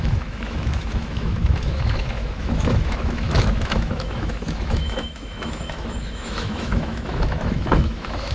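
Mountain bike riding down a dirt singletrack: wind rushing over the microphone and tyres rolling on dirt and dry leaves, with scattered clicks and rattles from the bike over bumps.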